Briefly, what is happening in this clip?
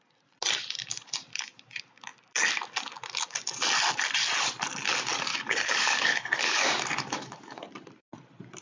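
Foil trading-card pack wrappers crinkling and tearing as the packs are opened by hand, in two long crackling stretches with scattered clicks and taps between.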